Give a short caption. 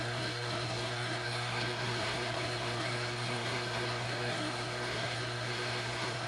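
A quick run of clicks.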